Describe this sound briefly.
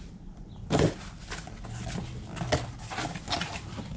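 Cardboard shipping box being torn open by hand.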